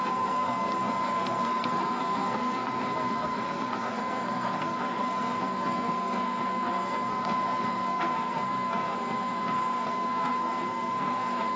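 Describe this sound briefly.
RepRap 3D printer's stepper motors whining as the print head moves.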